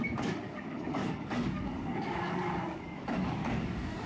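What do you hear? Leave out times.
Container flat wagons of a slow freight train rolling past, their wheels clacking over the rail joints again and again above a steady rumble.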